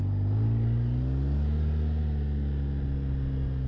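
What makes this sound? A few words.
ATV engine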